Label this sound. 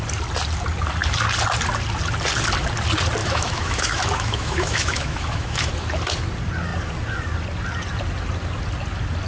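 creek water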